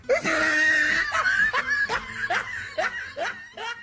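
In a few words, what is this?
laughter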